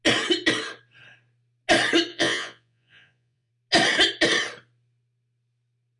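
A woman coughing in three short fits about two seconds apart, each of two or three coughs, the last into her hand.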